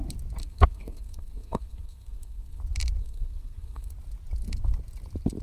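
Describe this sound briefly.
Underwater recording: a low rumble of water on the camera.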